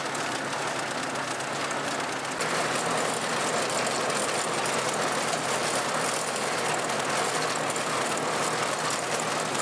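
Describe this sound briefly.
Ford Jubilee tractor's four-cylinder gasoline engine running as the tractor is driven, heard from the driver's seat.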